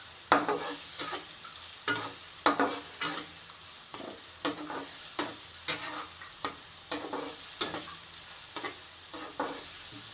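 Chopped onions sizzling in butter and oil in a nonstick pan, with a steady hiss. A spatula scrapes and knocks against the pan at irregular moments as the onions are stirred.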